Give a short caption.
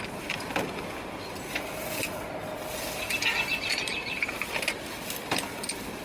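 Socket wrench driving a helical earth anchor into the ground by hand.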